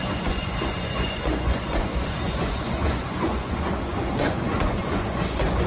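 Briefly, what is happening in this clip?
New Sotetsu 20000 series electric train cars, hauled by a locomotive, rolling slowly past. Their wheels click over the rail joints.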